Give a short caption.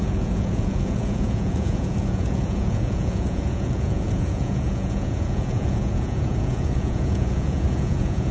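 Steady low engine drone and road noise inside a vehicle's cab while it drives along a wet highway.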